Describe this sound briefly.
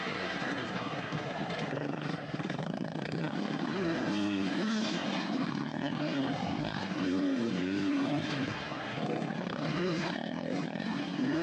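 Dirt bike engine running hard off-road, its pitch rising and falling over and over as the throttle is opened and closed, over a constant rushing noise.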